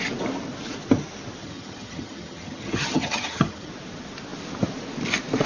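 Soft paper rustles and light taps as sheets of paper are handled and turned over, coming in several short bursts with a sharper tap near the end.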